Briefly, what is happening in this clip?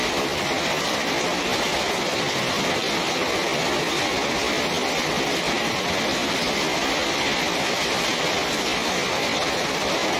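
Steady rain falling on a small garden, an even hiss that keeps on without let-up.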